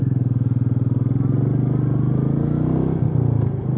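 Royal Enfield Meteor 350's single-cylinder engine pulling hard under acceleration, its pitch slowly climbing, with a short dip about three and a half seconds in at a gear change.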